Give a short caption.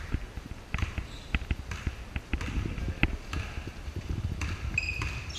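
Basketball bouncing on a hardwood gym floor amid players' running footsteps, a busy scatter of thuds and knocks.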